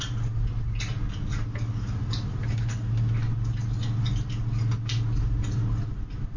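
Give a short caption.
Crayfish shells cracked and pulled apart by hand and the meat chewed: many short, sharp clicks and crackles scattered irregularly over a steady low hum.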